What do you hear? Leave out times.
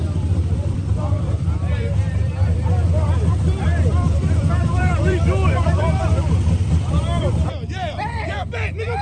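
A car engine idling with a steady low rumble under a crowd of men talking over one another.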